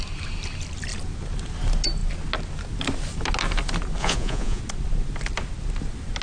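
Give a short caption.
Sharp knocks and clicks of tackle being handled aboard a plastic fishing kayak, over the faint wash of water against the hull.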